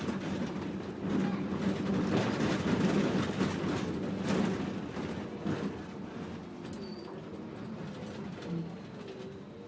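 Inside a city bus on the move: the engine is running loud under load with rattling from the cabin. After about halfway it grows quieter, and near the end a whine slowly falls in pitch.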